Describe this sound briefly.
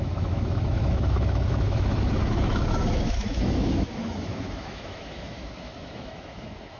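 Class 37 diesel locomotive with snowploughs running through a station: the low engine and wheel rumble builds to a peak as it passes.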